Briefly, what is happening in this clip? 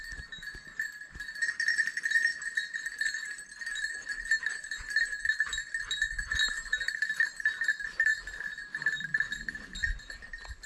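Bells on hunting dogs jangling continuously as the dogs move around and worry a downed wild boar, with a few dull thumps.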